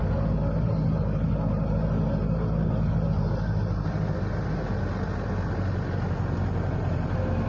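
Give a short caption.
Farm tractor engine running steadily as the tractor drives along, heard from the seat.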